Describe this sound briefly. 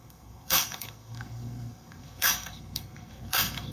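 About fifteen sharp metallic snaps of a spring-loaded punch fired against the steel pivot rivet of a vent window, in three bursts, trying to drive out the rivet whose end has been ground off.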